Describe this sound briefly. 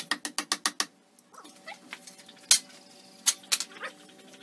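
A ratcheting tool fastening a beam to the top of a wooden post.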